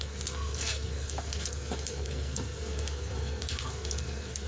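Cumin and coriander seeds sizzling in hot oil in a steel pan as the coriander goes in, with scattered sharp crackles and pops over a steady sizzle.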